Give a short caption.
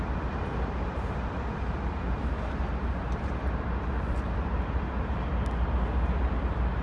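Steady low rumble of commuter trains running in the station yard.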